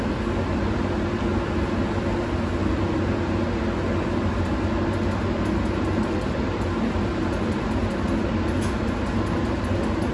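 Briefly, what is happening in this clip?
Steady rushing air of a powder coating booth's exhaust fan, together with compressed air hissing from an RC-1 electrostatic powder gun spraying clear powder at about 30 PSI.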